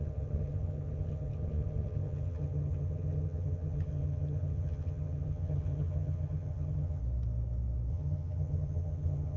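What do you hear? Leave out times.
Jet airliner cabin noise while taxiing after landing: a steady low engine rumble with a constant hum of a few held tones.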